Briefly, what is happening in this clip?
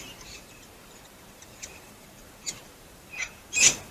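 Cape parrots giving brief calls at irregular intervals.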